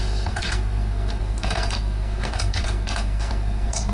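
Typing on a computer keyboard: short runs of a few keystrokes with pauses between them, over a steady low hum.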